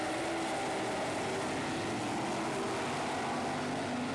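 Several winged sprint car engines running together as the pack laps a dirt oval track, their pitches wavering up and down slightly.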